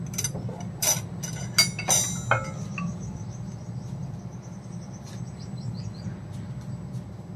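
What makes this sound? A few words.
metal skewer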